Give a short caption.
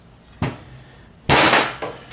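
Metal clunks and knocks from a tiller's gearbox case as its two halves are worked apart by hand: five separate knocks.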